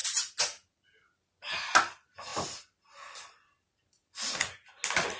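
A person drinking from a plastic water bottle, then breathing out in heavy gasps and sighs: a series of short, breathy bursts with pauses between them.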